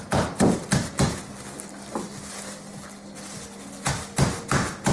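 End of a wooden rolling pin pounding a chicken breast flat through plastic wrap on a plastic cutting board: sharp thuds about three a second, a run of four at the start, a pause of about two and a half seconds, then another run near the end.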